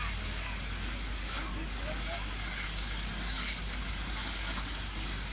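Water jet from a fire hose spraying onto a burnt-out van and the road, a steady rushing hiss over a low rumble of wind on the microphone. Voices and a short laugh come in about halfway through.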